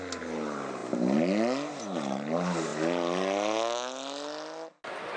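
Rally car engine taking a hairpin. The revs fall about a second in, then climb steadily as the car accelerates away. The engine note cuts off abruptly near the end, leaving a softer steady rushing background.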